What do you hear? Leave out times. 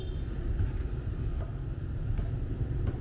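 Street traffic of motorbikes and cars passing with a steady rumble, with several short horn beeps.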